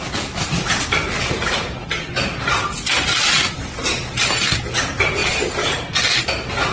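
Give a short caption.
Small metal snap-in mounting clips clinking and rattling against each other as they are handled by hand and dropped into a clear plastic bag: irregular short clinks.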